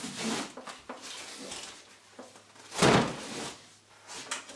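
Things being moved around inside an open refrigerator as a box is put away: a knock at the start, light rustling and scraping, and one heavy thud about three seconds in.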